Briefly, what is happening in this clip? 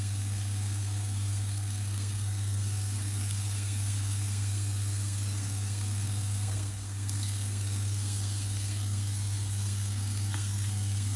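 Bacon and beef patties sizzling on an electric griddle, an even hiss, under a loud, steady low hum.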